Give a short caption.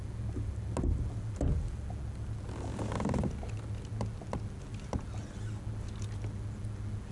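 Handling noises in a fishing kayak: a few sharp knocks of rod and gear against the hull.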